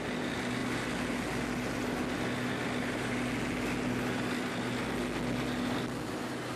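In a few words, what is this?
boat engine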